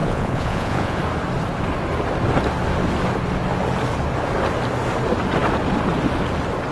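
Small Yamaha jet-drive center-console boat running past at speed: a steady engine hum under the rush of its wake, with wind buffeting the microphone.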